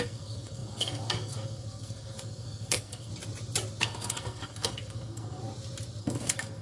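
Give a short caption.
Raw flower crabs being handled and pulled apart in a stainless-steel sink: scattered clicks, cracks and clatter of shell, ice and kitchen scissors against the steel.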